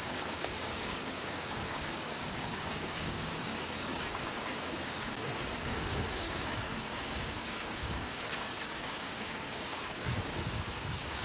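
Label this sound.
cicadas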